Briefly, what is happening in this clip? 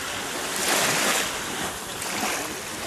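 Small waves washing onto a pebble beach.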